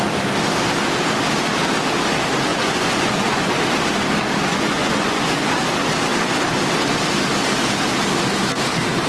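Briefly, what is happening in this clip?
Steady rush of muddy floodwater and rain, with the low, even hum of a JCB backhoe loader's diesel engine running under it.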